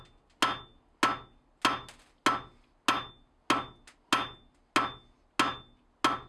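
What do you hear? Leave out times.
Steady rush of air blast through a charcoal forge fire, growing slowly louder, with a few sharp crackles.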